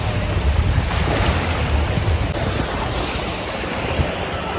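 Small waves washing onto the shore, with wind rumbling on the microphone.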